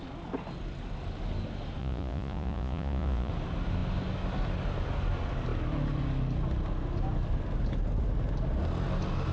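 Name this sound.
vehicle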